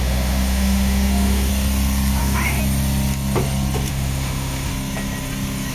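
A train standing at the platform with a steady low hum. A short voice is heard partway through.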